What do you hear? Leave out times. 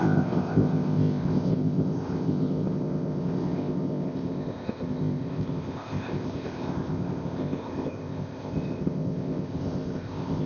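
Aero L-39 Albatros jet trainers taxiing, their turbofan engines whining at low power over a steady rumble.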